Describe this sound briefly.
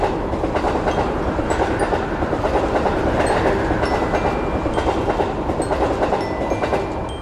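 Passenger train passing by, its wheels clicking rapidly over the rail joints.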